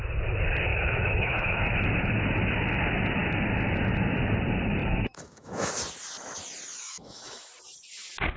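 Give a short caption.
Three model rocket motors igniting and burning with a steady rushing roar at liftoff. After abrupt cuts, loud, distorted rushing air noise on the rocket's onboard camera as it climbs and tips over.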